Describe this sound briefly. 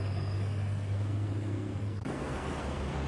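Heavy diesel trucks, Hino 500s among them, driving past close by with a deep, steady engine drone and tyre noise, in several separate passes.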